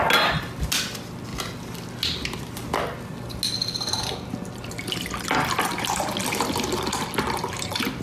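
Sharp knocks and clinks of glass measuring cups and the plastic blender jar being handled on a counter, with a brief ringing clink about three and a half seconds in. Ice cubes crackle and tick in the freshly poured pineapple juice in the jar.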